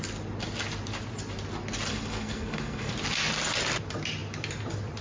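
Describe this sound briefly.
Hard plastic items clicking, knocking and clattering irregularly as acrylic storage boxes, drawers and small bottles are handled and set down on a counter, over a steady low hum.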